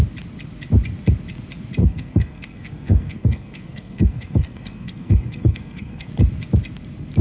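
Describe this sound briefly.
Heartbeat.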